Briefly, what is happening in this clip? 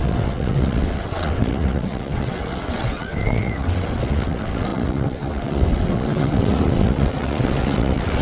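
Wind buffeting the microphone over the wash of choppy inlet water. Underneath, an Intrepid center-console boat's outboard engines run as it passes.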